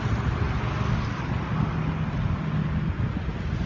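Road traffic noise from cars on a wide street: a steady low rumble of engines and tyres.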